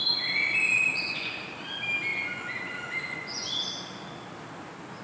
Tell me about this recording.
Tech Note : Sony PCM-D100 internal microphones, wide position.